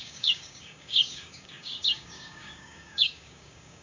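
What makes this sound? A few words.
bird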